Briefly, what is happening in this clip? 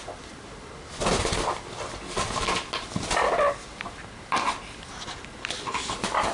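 An Amazon parrot calling in short, irregular bursts as it attacks a plastic bottle, mixed with clicks and knocks of the bottle being bitten and shoved.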